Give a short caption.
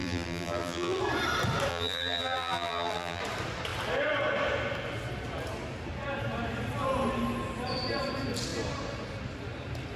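Volleyball play in a large, echoing sports hall: the ball struck and bouncing on the court, short high squeaks of shoes on the floor, and players' voices and shouts.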